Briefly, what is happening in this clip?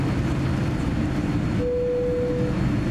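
Cabin noise of a Boeing 787-9 airliner taxiing: a steady low rumble.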